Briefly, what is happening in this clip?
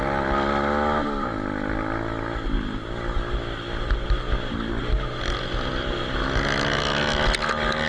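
Pit bike's single-cylinder engine racing hard, revving up and falling back again and again as the rider accelerates, shifts and rolls off, with occasional knocks from the bike.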